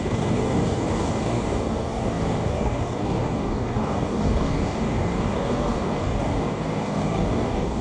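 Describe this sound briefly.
Junior Rotax 125 cc two-stroke kart engines running together in a bunched pack at low speed.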